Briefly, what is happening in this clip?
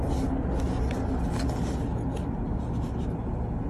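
Hands handling a folded paper insert leaflet and a plastic gacha capsule: soft paper rustles and scattered light clicks over a steady low hum.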